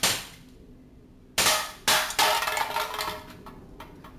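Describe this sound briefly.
WE Sig P226 gas blowback airsoft pistol firing at an aluminium drink can on a post, with BBs striking the can: about eight sharp cracks, each ringing briefly.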